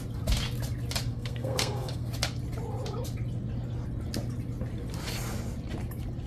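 Calico cat meowing briefly twice, short low calls about one and a half and two and a half seconds in, among scattered light clicks and taps over a steady low hum.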